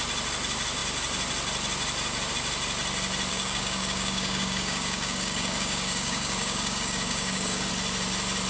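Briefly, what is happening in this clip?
Engine of a Timberking B-20 portable band sawmill running steadily.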